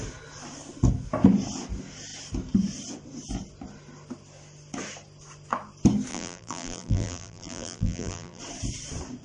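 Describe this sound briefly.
A long, thin wooden rolling pin (oklava) rolls and rubs over dough on a floured wooden table, with irregular knocks and thumps as the pin and the dough sheet hit the board.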